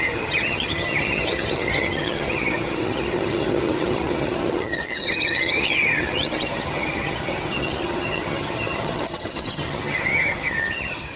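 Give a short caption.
Birds chirping and calling: scattered short chirps, whistled glides and a few quick trills over a faint steady hiss.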